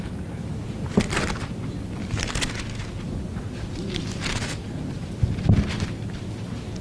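Paper rustling close to a lectern microphone: a few short swishes of pages being turned, with one sharp thump a little past halfway.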